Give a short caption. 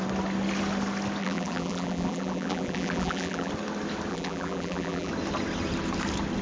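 Boat engine running steadily.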